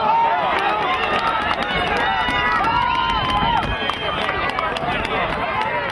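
Several voices shouting and calling out over one another across an open lacrosse field, with scattered sharp clicks throughout.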